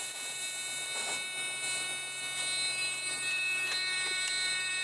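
Freightliner dashboard warning buzzer sounding as one continuous steady tone over the diesel engine running at idle; a buzzer with the red dash light after a cold start is typically the low-air-pressure warning, the air brake system not yet aired up.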